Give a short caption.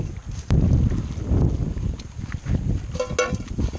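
Wind buffeting the microphone in heavy, uneven gusts, over rustling and steps through salt-marsh grass and mud.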